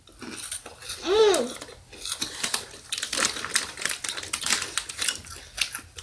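Crunchy spicy snack chips being chewed with mouths open: a dense run of quick crackling crunches, thickest in the second half. A short rising-then-falling voice sound about one and a half seconds in.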